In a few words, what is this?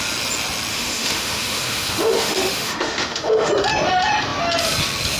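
rooster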